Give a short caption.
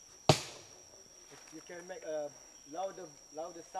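A fallen branch struck against the trunk of a buttressed rainforest tree, which acts like a drum. There are six hollow knocks: one alone.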